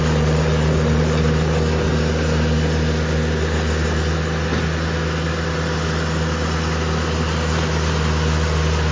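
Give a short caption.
Bobcat T300 compact track loader's diesel engine running hard as the machine drives and works dirt with its bucket.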